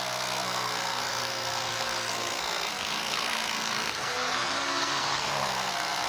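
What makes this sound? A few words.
drill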